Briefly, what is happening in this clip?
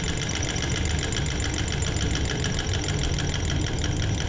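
Small model Stirling engine running.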